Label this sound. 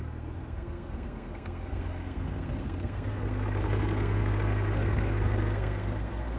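excavator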